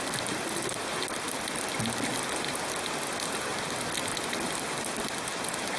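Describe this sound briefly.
Underwater coral reef ambience: a steady hiss with many scattered sharp clicks and crackles, the crackle of snapping shrimp.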